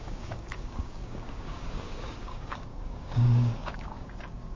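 Close-miked chewing of a mouthful of food, with small wet mouth clicks throughout and a brief low hum about three and a half seconds in.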